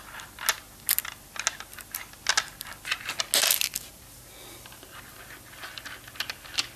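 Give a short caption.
Small neodymium magnetic balls clicking and clattering as they are pulled apart from a clump and snapped back together into strands. Runs of sharp clicks come and go.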